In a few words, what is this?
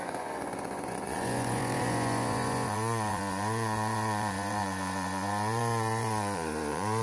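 chainsaw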